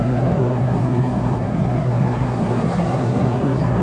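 Car cruising on a motorway, heard from inside the cabin: a steady low drone of engine and road noise.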